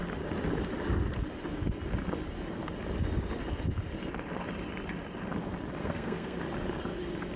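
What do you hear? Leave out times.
Wind rushing over an action camera's microphone on a mountain bike descending a dirt trail, with steady tyre noise and scattered knocks and rattles from the bike over bumps.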